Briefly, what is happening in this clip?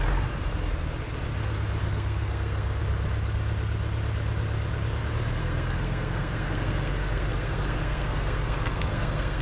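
Tractor engine running steadily with a low, even engine note.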